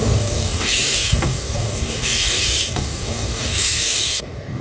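A Fowler narrow-gauge steam locomotive letting off steam: loud hissing in repeated bursts about every second and a half, cutting off suddenly about four seconds in.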